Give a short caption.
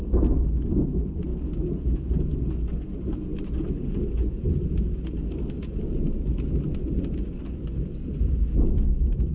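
Thunder from a nearby night thunderstorm, a long low rolling rumble that swells and fades in waves over a steady rain hiss.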